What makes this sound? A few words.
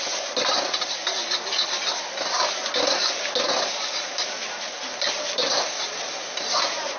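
wok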